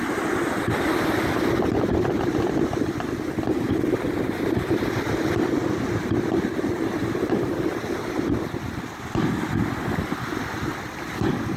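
Aerial firework shells bursting, a dozen or so sharp bangs at irregular intervals over a steady background rush.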